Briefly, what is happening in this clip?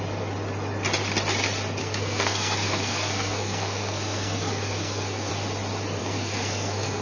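Dry aquarium sand being poured from a bag into an empty glass tank.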